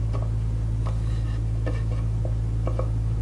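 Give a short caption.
Small wooden pieces and a metal screw being handled and set against a wooden board: scattered light knocks and clicks.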